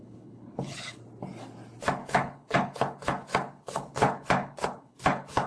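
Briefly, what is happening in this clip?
Kitchen knife chopping garlic cloves on a wooden cutting board.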